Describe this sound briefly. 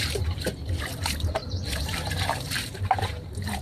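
Dishes being washed by hand: water trickling and sloshing, with clinks and knocks of dishes.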